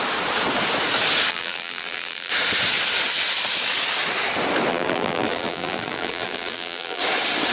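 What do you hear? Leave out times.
Traffic on a wet, slushy road: car tyres hiss past as a Flexity Outlook streetcar runs by on its rails.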